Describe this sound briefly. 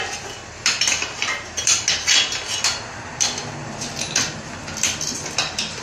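Hand tools and steel parts clinking and knocking as a steering column is fitted to a welded steel frame.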